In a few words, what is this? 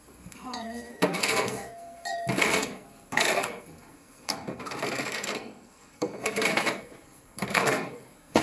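shovel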